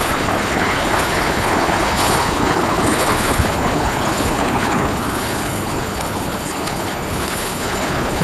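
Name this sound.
ambient noise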